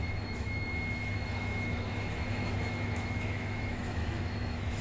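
Steady low hum of a Hitachi elevator car and its machinery, with a faint high whine that stops about four seconds in and a few light clicks.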